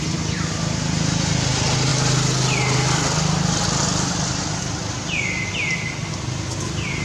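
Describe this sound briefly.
Motor vehicles passing nearby: a low engine hum that swells and fades several times.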